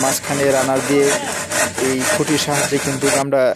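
Handsaw cutting through a bamboo pole in repeated back-and-forth strokes, breaking off abruptly a little before the end.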